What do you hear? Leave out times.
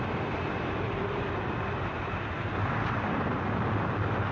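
Loud, dense rumble of explosions.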